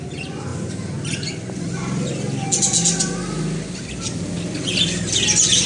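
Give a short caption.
A flock of budgerigars chirping and chattering.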